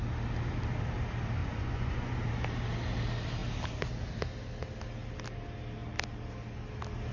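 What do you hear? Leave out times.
Road traffic waiting at a crossing: cars idling with a steady low hum.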